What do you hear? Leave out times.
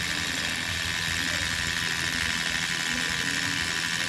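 DeWalt cordless SDS rotary hammer drilling into a concrete block, a steady, loud whirring hammer-drill noise.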